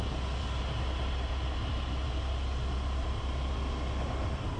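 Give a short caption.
A road vehicle on the move: a steady low engine and road rumble with a steady whine above it.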